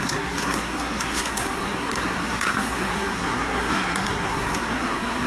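Fingernails picking at and peeling a rubber foot strip, stuck on with adhesive, off the aluminium back of a Wacom Cintiq Companion 2 tablet: scattered small clicks and scratches, with a sharper crackle a little under two and a half seconds in. A steady low hum runs underneath.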